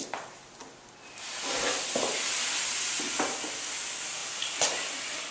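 A few short knocks, then a steady hiss lasting about four seconds, with a click or two in it, fading away near the end.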